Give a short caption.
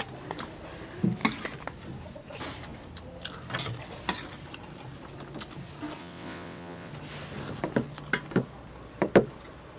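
Eating utensils clinking and knocking against plates and bowls in scattered, irregular clicks, over a faint steady high whine.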